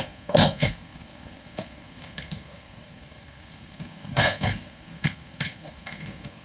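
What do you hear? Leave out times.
Lock pick and tension tool working the sliders inside an Evva 3KS lock: faint, irregular metal clicks and taps, a few of them sharper, with near silence between.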